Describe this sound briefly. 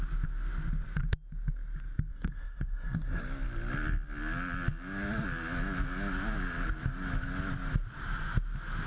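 Honda CRF 250 motocross bike's single-cylinder four-stroke engine revving hard and backing off again and again as the rider accelerates, shifts and brakes around the track. Choppy wind rush sounds under it.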